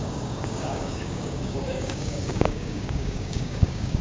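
Steady low rumble of gym room noise and microphone handling, with a couple of sharp knocks in the second half as the camera is moved.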